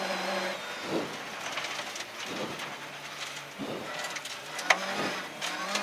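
Rally car engine heard from inside the cabin, its revs falling and rising in steps through gear changes for a tight corner, over a steady rumble of tyres on a loose track. Several knocks cut through, the sharpest about five seconds in.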